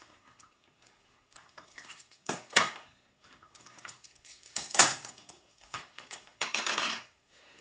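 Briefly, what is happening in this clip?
Metal F-clamps being loosened off a glued wooden assembly and set down on a wooden workbench: a handful of separate sharp metal clanks and clatters.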